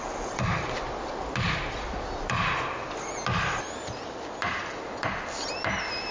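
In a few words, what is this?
axe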